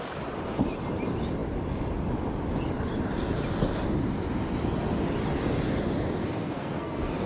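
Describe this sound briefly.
Surf washing in and out over a sandy beach.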